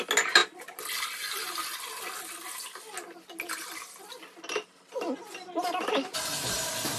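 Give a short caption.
A tap running water into a stainless steel bowl.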